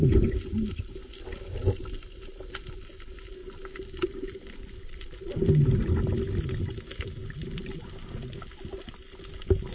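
Water sloshing and bubbling around a spearfisher's camera in the sea, with low swells about the start and again about six seconds in, scattered small clicks, and a faint steady hum.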